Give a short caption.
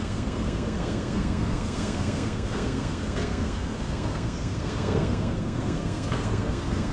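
Supermarket background noise: a steady low rumble and hum, as from refrigerated displays and ventilation.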